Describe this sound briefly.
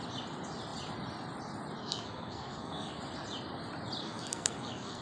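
Small birds chirping over a constant background hum.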